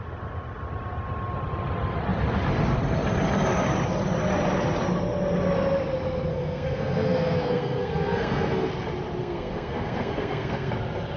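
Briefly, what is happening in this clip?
A Tokyo Metro 10000-series ten-car electric train approaches and runs close past, its wheels clattering over the rail joints and its traction motors whining. The whine falls slowly in pitch.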